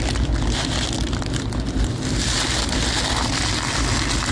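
Paper food wrapper crinkling and rustling in the hands as a patty wrapped in it is held up and bitten into, with many small irregular crackles.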